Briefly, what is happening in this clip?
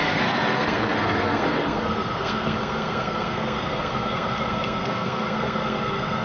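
Metal lathe running, turning brass bar stock in a four-jaw chuck, with the cutting tool taking slices off to bring a model steam-engine piston down to diameter.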